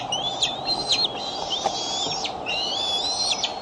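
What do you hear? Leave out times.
Young bald eagle calling over and over in high, thin notes.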